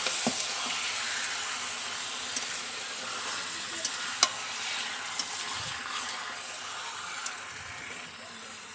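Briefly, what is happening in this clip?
Spice masala simmering in a pan.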